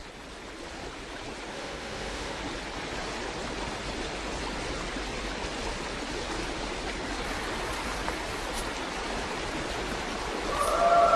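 Steady hiss of open-air night ambience, then near the end a long, steady howl from a wild canid, wolf or coyote kind, starts and sinks slightly in pitch.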